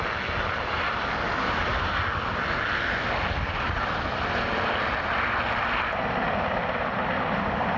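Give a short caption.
A large military helicopter's turbine engines and rotor run loud and steady at close range as it hovers low.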